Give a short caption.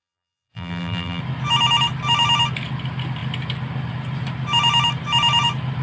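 Telephone ringing in a double-ring pattern.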